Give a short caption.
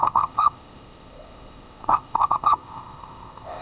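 Zebra dove (perkutut) cooing.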